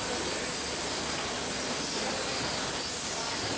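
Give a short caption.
Steady mechanical din of an industrial bread line's crate conveyors and crate-handling machinery running, with no clear rhythm or pitch.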